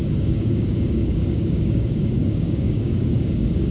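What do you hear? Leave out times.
Steady, loud, low rumble of a Boeing 777-200ER's jet engines and rushing air, heard from inside the economy cabin during the climb after takeoff.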